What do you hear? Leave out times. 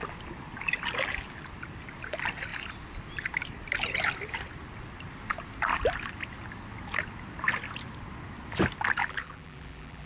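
Kayak paddle strokes in calm river water.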